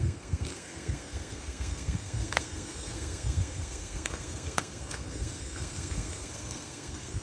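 Footsteps on dry leaf litter and twigs in forest undergrowth, with a few sharp snaps in the middle, over low wind rumble on the microphone and a steady high hiss.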